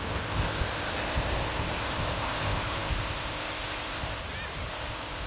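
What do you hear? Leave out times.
Ocean surf breaking and washing over a rocky, sandy shore.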